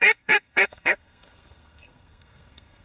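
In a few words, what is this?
duck call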